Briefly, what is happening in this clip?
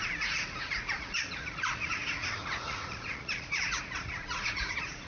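A large flock of crows calling while circling overhead, with many short caws overlapping into a constant chorus.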